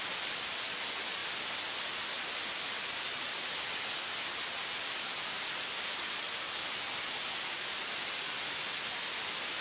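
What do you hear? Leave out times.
Loud, unbroken rush of airflow over a wing-mounted camera in flight, a steady hiss strongest in the highest frequencies.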